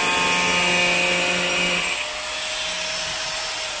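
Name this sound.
angle grinder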